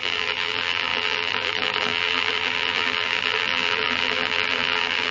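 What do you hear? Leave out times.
Food sizzling and simmering in a lidded pan on a gas hob, a steady hiss that slowly grows louder.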